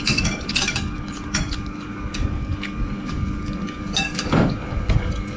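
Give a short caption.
Metal spoons clinking and scraping against ceramic bowls while people eat.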